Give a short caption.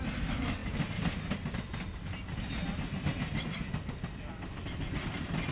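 Canadian Pacific heritage passenger cars rolling past on steel wheels: a steady low rumble with quick clicking as the wheels cross rail joints.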